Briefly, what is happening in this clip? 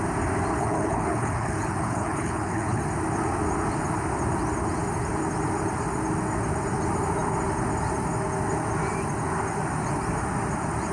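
Insects trilling steadily and high-pitched, over an even background hiss that slowly gets quieter.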